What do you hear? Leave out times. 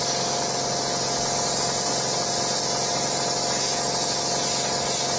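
Airbrush spraying thinned paint onto paper in test passes while its settings are being dialled in on a new brush.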